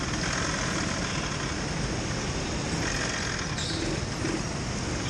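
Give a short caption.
Racing kart at speed on an indoor track, heard onboard: a continuous loud rush of motor, tyre and wind noise, with a few brief high squeals.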